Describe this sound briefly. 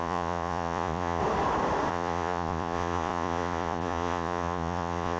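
Electric suburban local train (EMU) running at speed, heard from inside the coach at the window: a steady rumble and rattle of the carriage, with the clatter of the wheels over the rail joints.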